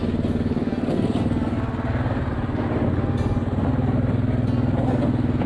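Yamaha Kodiak 700 ATV's single-cylinder engine running steadily under way, its pitch edging up slightly about three and a half seconds in.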